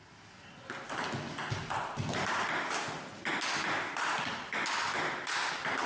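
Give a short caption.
Many quick, sharp clicks of a ball in play being struck and bouncing.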